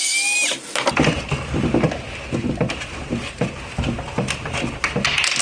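A Torx screwdriver gives a short squeaking rasp for about a second as it turns a screw out of the headlight's plastic housing. Then comes a run of light plastic clicks, knocks and rattles as the housing and bezel are handled, with a flurry of sharp ticks near the end.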